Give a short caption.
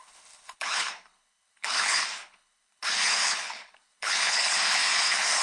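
Countertop blender motor running in three short pulses.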